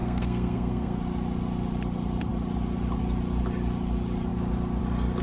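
Generator engine running steadily with an even, unchanging hum while it powers the boat's AC system through the shore-power cord.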